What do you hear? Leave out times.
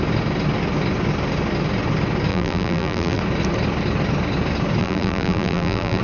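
Scania OmniLink CK270UB city bus heard from inside the passenger cabin, running with a steady low drone of engine and road noise.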